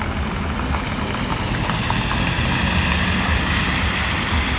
Sound effects > Vehicles
A car passing by from distance on Lindforsinkatu 2 road, Hervanta aera. Recorded in November's afternoon with iphone 15 pro max. Road is wet.
rain, tampere, vehicle